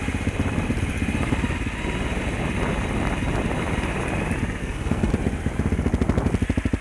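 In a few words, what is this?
motorcycle engine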